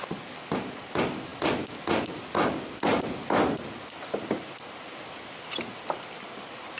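A run of about nine sharp blows, roughly two a second, each with a short ringing tail, stopping about three and a half seconds in; a few lighter, scattered knocks follow.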